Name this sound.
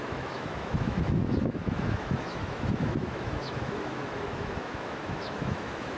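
wind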